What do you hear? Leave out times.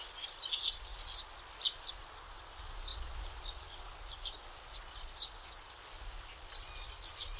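Wild birds calling: many short, high chirps and ticks throughout.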